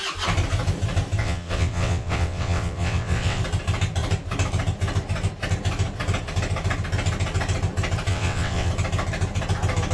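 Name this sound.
motorcycle exhaust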